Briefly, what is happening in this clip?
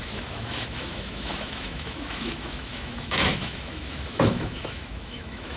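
People settling in a small, crowded room.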